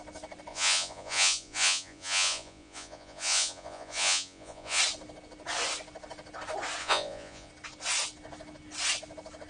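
Fountain pen nib scratching across paper in short hatching strokes: about a dozen louder scratches, roughly one a second, with a faint rapid ticking of fine lines between them.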